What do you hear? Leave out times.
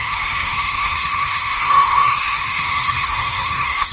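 High-pitched mechanical whine in three runs, each rising in pitch as it starts and stopping suddenly.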